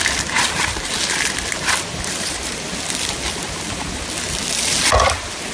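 Fluffy green slime being kneaded and squeezed by hand, making soft crackling and clicking as it is worked, with one louder squish about four and a half seconds in.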